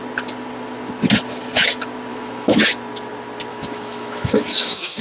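Box cutter slicing through packing tape on a cardboard shipping carton in a few short scraping strokes, then the cardboard flaps rustling as they are pulled open near the end.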